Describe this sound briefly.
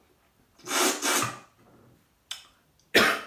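A man coughing after tea went down the wrong way.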